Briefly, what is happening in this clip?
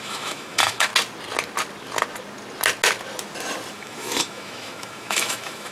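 Small scissors snipping clear acetate sheet, a scattered series of short sharp snips and clicks, with paper card being handled.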